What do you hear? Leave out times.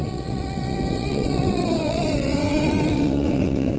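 Small two-stroke engine of a radio-controlled off-road truck running at high revs.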